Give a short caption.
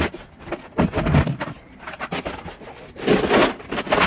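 Irregular rustling, knocking and light clatter of household clutter being handled and moved during tidying, with scattered short clicks and louder stretches of rustling.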